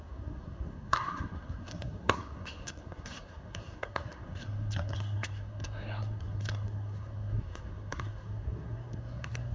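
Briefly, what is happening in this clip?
Pickleball play on an outdoor hard court: sharp pops of paddles hitting a plastic ball, ball bounces and shoe scuffs.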